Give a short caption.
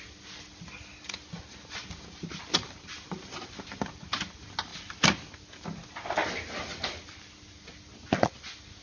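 Hands pressing and smoothing a sheet of sound-deadening material onto the inner metal of a car door: soft rustling with scattered sharp taps and knocks.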